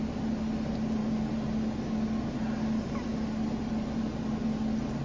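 Steady low machine hum of room background noise, carrying one constant tone, with a faint click or two about three and five seconds in.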